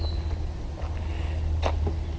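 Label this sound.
outdoor ambience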